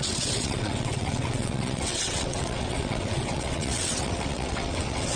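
Steady low background rumble, with a few short crinkling rustles as a bag is handled.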